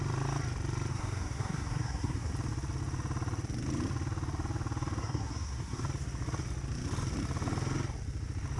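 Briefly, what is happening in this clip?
A loud engine running steadily at a constant speed, a dense low rumble with a rush of noise over it.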